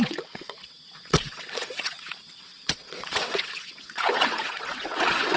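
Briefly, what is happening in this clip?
Water splashing and sloshing in irregular bursts as a man digs with a pickaxe and his hands into a muddy riverbank while standing in shallow water, with a few sharp knocks scattered through it.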